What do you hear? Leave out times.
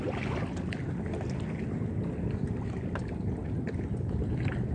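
A steady low rumble of wind on the microphone at the water's edge, with a few light clicks.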